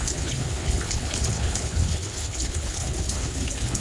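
Heavy rain falling steadily on a street and pavement, with many separate drop splashes heard on top.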